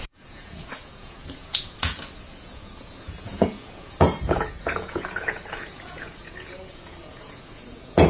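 Water poured from a steel pot into a steel tumbler, with clinks and knocks of the metal vessels; the loudest clank comes near the end.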